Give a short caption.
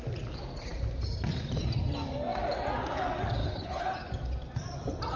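The sound of an indoor volleyball match in a large, echoing hall: players' and spectators' voices calling, with the sharp smacks of the ball being struck and short high squeaks.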